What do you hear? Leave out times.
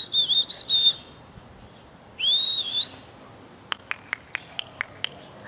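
A person whistling to call a dog: a warbling high whistle.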